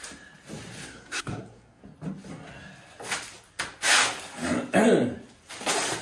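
Knocks and bumps of a kitchen drawer base cabinet being tipped upright and shuffled across the floor into place, with a man's grunts and throat noises of effort from about four to six seconds in.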